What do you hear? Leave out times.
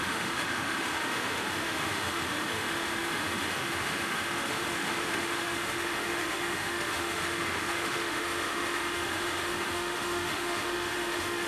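Diesel engine of a Howo three-axle dump truck running at steady raised revs with a steady tone while its hydraulic hoist tips the loaded bed to dump sand.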